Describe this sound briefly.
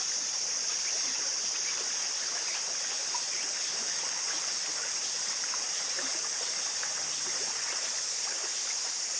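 Small waves washing and lapping among concrete wave-breaker blocks at the water's edge, under a steady high-pitched chorus of evening insects.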